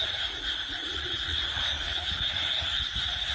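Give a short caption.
A chorus of frogs calling steadily, many overlapping croaks merging into a continuous trill, over a low rumble on the microphone.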